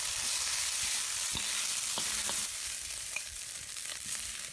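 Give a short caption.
Diced carrot, ham and rice sizzling in hot oil in a wok, stirred and scraped continuously with a metal spatula, with many short scrapes and clicks over the steady sizzle.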